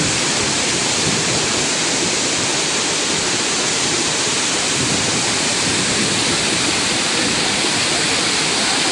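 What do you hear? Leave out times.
Huayco, a mud-laden flash flood, rushing across a wide plain: a steady, unbroken noise of moving water.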